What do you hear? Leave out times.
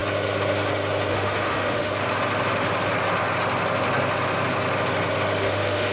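Bridgeport milling machine running steadily at about 450 RPM, a 20 mm slot drill milling a slot through the side of a round pipe, with a constant motor hum under the cutting noise.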